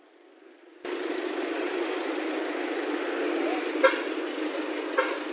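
Steady roadside street noise with passing traffic, cutting in abruptly after a second of near quiet, with two short sharp sounds partway through.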